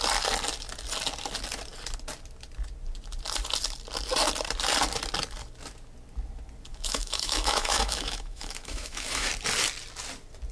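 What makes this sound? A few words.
card pack wrapper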